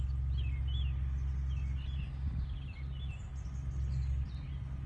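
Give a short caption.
Countryside ambience: small birds chirping and singing throughout over a steady low wind noise on the microphone.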